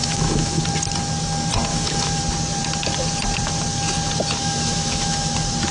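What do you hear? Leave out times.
Hands working an ignition coil's electrical connector back into place in a car engine bay.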